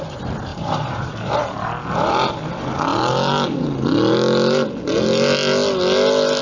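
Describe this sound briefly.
Off-road race truck engines revving hard.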